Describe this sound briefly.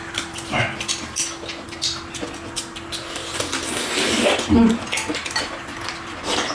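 Close-up eating sounds: irregular crisp crunches and wet chewing of pickled hand-peeled bamboo shoots and slurping of noodles, with an occasional click of utensils.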